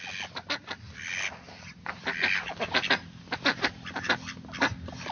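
Domestic mallard-type ducks quacking softly in a series of short calls.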